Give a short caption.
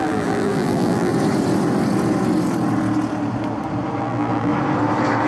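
A pack of SRX stock cars racing past at speed, engines running loud. The engine note falls in pitch as the cars go by.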